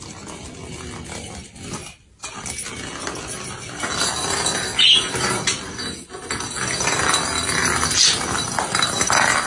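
A budgerigar playing with small plastic toy balls on a hard floor: light clicks and knocks as the balls roll and bump, with a few short chirps.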